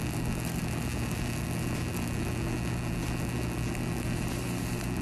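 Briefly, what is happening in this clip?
Tesla candle's plasma flame running steadily: a low hum under a faint hiss and crackle.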